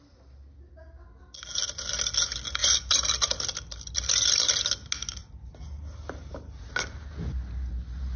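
Small brass parts clinking and jingling together in a dense clatter for about four seconds, then a few separate light clicks and taps.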